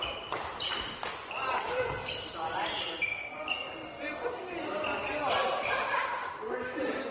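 Badminton doubles rally on an indoor wooden court: repeated sharp racket strikes on the shuttlecock and short high squeaks of court shoes on the floor, echoing in a large hall, with voices in the background.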